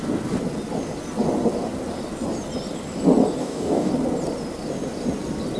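Thunder rumbling from an approaching storm, with louder swells about a second and a half and three seconds in. Faint high chirps sound above it.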